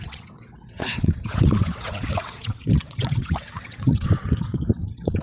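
Water splashing and sloshing as a fish is grabbed by hand and lifted out of waist-deep water, with water dripping from it. It begins about half a second in, with irregular splashes at the loudest around one and a half to two and a half seconds in.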